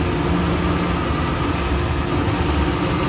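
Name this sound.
excavator engine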